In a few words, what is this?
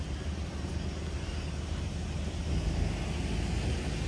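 rumble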